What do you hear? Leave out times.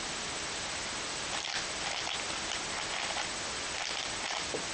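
Plastic 3x3x7 cuboid puzzle being twisted by hand: three runs of quick clicking layer turns separated by short pauses, as the edges are scrambled.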